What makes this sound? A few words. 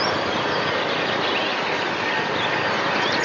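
wildlife chirping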